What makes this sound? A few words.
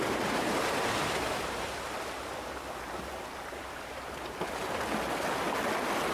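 ocean waves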